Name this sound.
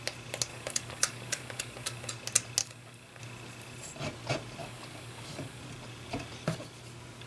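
spoon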